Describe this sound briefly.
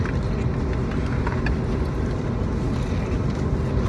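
Steady low hum of a car interior, with a few faint small clicks.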